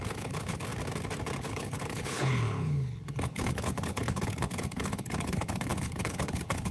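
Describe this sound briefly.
Front-engine dragster's V8 running with all eight cylinders firing through open zoomie headers, a loud, choppy idle.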